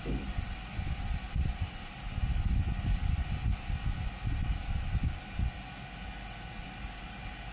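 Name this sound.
handling noise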